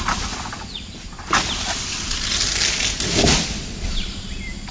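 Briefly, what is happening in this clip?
A pole-mounted harvesting sickle (egrek) cutting and scraping at oil palm fronds: sharp knocks and rustling.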